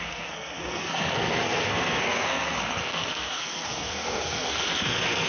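Small sea waves breaking and washing up over a pebble beach, the surf swelling louder about a second in and again near the end.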